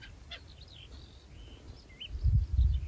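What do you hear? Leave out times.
Small birds chirping and calling in short, varied notes.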